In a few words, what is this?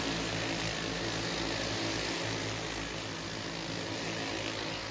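racing kart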